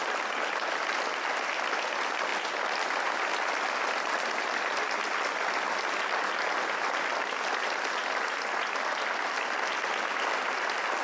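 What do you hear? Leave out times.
Audience applauding: dense, steady clapping that keeps up without a break.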